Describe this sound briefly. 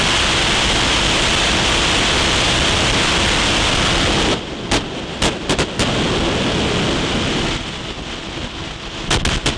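Small aluminum fishing boat under way at speed.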